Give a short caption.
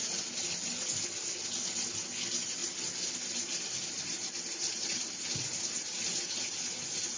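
Steady, even rushing hiss, like water running.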